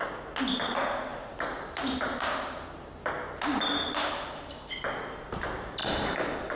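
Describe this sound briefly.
Table tennis rally.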